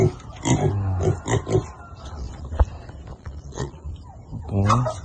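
Domestic pigs grunting: a few short grunts in the first half and another burst near the end, with a single sharp knock about two and a half seconds in.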